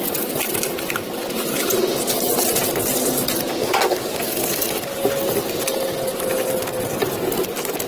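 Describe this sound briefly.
Fine 400-grit sandpaper scuffing the painted gearcase of an Evinrude 40 HP outboard lower unit by hand.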